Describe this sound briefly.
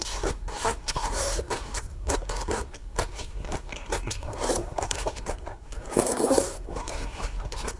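Close-miked mukbang eating sounds: wet chewing and slurping of jjajangmyeon noodles in black bean sauce, with many small mouth clicks and a few louder slurps.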